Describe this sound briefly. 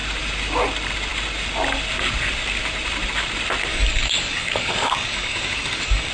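Puppies at play.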